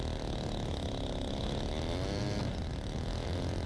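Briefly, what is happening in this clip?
Senior Telemaster RC model airplane's engine running loud at high throttle during its taxi and takeoff run on grass, its pitch sweeping up and down several times as the throttle is worked and the plane passes.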